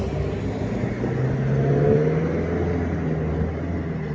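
Meitetsu electric train running, a steady low hum with several held tones that swell and rise slightly about two seconds in.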